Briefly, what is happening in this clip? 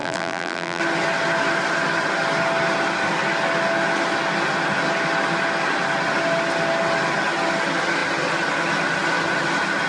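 Plastic recycling extruder line running steadily: a continuous machine drone with several steady whining tones held over it.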